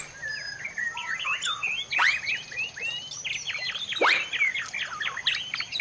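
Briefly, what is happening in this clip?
Birds chirping and tweeting with many short calls.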